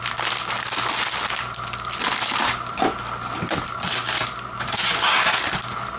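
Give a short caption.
Clear plastic overwrap on a pack of paper microwave popcorn bags crinkling in bouts as it is handled and opened.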